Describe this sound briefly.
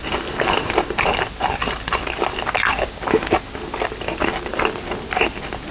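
Close-miked biting and chewing of a Pigbar hot dog, a hot dog in a crunchy crumb coating, with many sharp crunches and crackles of the coating.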